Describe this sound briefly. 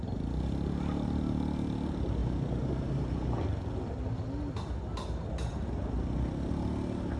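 A bus engine labouring as the bus climbs a muddy dirt slope.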